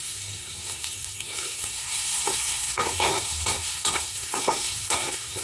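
Minced garlic sizzling in hot soybean oil in a pan. From about two and a half seconds in, a metal spatula stirs it, scraping and knocking against the pan in many quick clicks.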